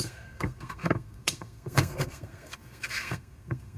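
Kitchen knife slicing a lime and knocking against a cutting board: a series of short taps about every half second, with a brief scraping sound about three seconds in.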